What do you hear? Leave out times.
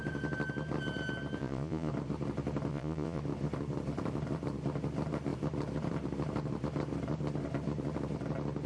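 Rally car engines idling steadily as the cars queue, with no revving. A few short, high, steady tones sound over the idle now and then.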